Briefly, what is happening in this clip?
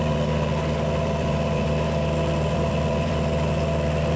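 Tractor diesel engine running at a steady speed.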